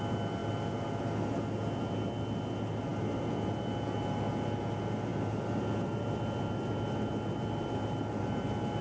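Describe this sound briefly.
Cabin noise of a Sikorsky S-61N helicopter descending to land: a steady low drone from the main rotor and twin General Electric CT58 turboshaft engines, with several steady whining tones above it, heard from inside the cabin.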